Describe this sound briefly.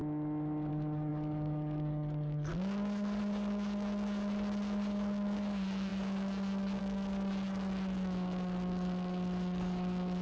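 Model airplane's motor and propeller droning steadily, heard through the onboard camera with wind rush.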